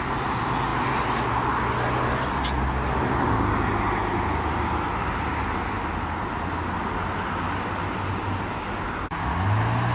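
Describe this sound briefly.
Dual-carriageway traffic: a steady rush of tyres and engines.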